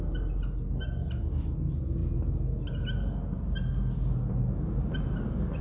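Felt-tip marker squeaking on a whiteboard as words are written: a run of short, high squeaks, several a second and unevenly spaced, over a steady low hum.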